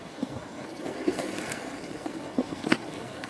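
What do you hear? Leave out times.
Knife chopping garlic cloves on the bottom of an upturned wooden bowl.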